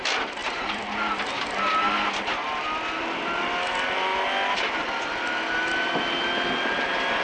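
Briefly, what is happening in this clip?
Competition car's engine, heard from inside the cabin, revving hard through the gears on a hillclimb run: its pitch climbs, drops at each gear change and lifts again for the corners.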